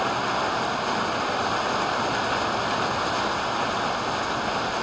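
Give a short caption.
Heavy rain falling steadily in a thunderstorm, an even, unbroken wash of sound.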